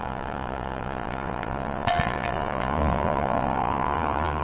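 Steady street noise with a rushing sound, a few sharp metallic clicks about two seconds in, and a low engine hum that comes in about three seconds in.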